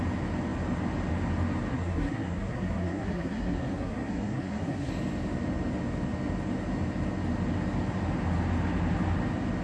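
Inside a Tatra T4D tram standing still: a steady low hum with a thin high tone running through it.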